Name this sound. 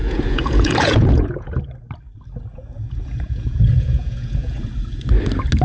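underwater water noise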